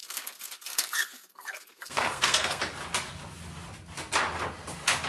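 Sheet of plastic adhesive contact paper rustling and crackling as it is handled, smoothed and folded over a countertop edge. There are two short falling whines about a second in, and the crackling grows dense from about two seconds.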